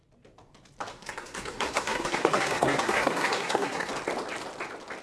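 Audience applauding: scattered claps at first, swelling into full clapping about half a second in, then thinning out near the end.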